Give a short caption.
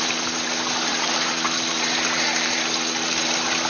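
Steady, shrill buzz of cicadas with a fast pulsing texture, over a low steady hum.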